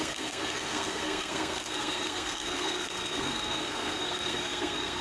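VEVOR cold spark machine running and shooting a fountain of sparks: a steady hiss with a thin, high whine over it.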